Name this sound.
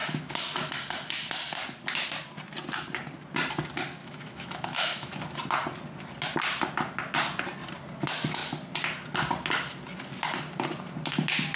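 plastic wrapper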